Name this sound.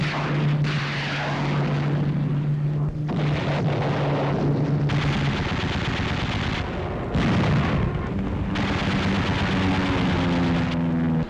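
aircraft gunfire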